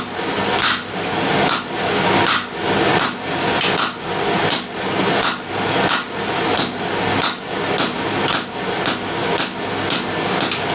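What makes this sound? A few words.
hammer and anvil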